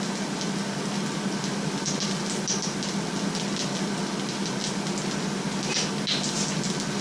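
Fish fingers and egg frying in a pan, the fat sizzling with scattered small crackles and pops, a few sharper pops about two and a half seconds in and near the end, over a steady low hum.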